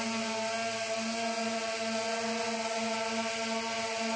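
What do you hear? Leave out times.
DJI Phantom v1 quadcopter hovering close overhead, its four motors and propellers giving a steady, even-pitched buzz.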